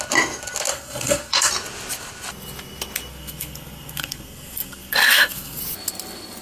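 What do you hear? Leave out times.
Small handling noises on a workbench.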